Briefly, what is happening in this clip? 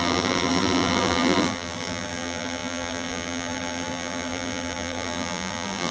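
A few clicks and knocks of metal being handled at a lathe tool post.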